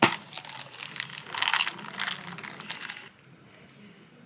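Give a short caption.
Small handling sounds from a plastic boba tea cup and straw: rustling and a few sharp clicks.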